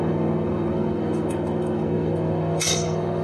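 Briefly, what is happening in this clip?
A steady background hum made of several fixed tones.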